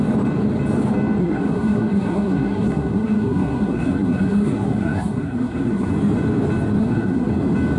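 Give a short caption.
Double-stack intermodal freight train rolling past at a grade crossing: a steady loud rumble and clatter of the wheels on the rails.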